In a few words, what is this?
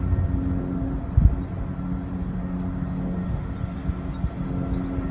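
bird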